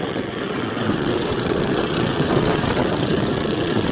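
Small engine of a motorized snowboard running steadily under throttle as the board rides over the snow.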